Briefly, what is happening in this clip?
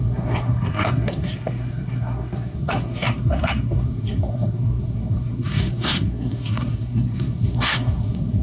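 Scattered clicks, taps and light clatter of plastic and metal parts as a Yamaha Mio Gravis scooter's fuel pump module is handled and worked on by hand.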